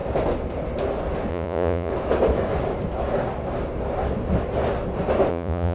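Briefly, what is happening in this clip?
Subway train running.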